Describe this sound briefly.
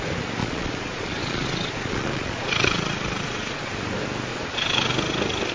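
Domestic cat purring softly and steadily, close to the microphone.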